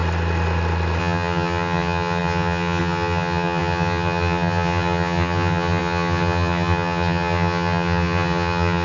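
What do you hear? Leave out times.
Engine of a cable-logging yarder (donkey engine) running steadily while it winches a load along a skyline cable.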